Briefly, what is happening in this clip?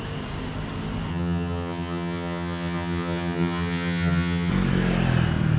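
Street traffic with engines running throughout.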